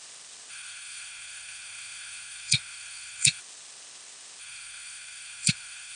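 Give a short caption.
Computer mouse clicking.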